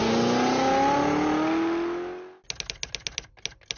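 A car engine revving up, its pitch rising steadily, fades out about two and a half seconds in. A quick run of typewriter key clacks follows, several a second.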